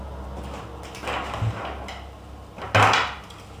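Gear being handled in a laptop backpack: irregular rustling and a few soft knocks, the loudest a short rustle about three seconds in, over a low steady hum.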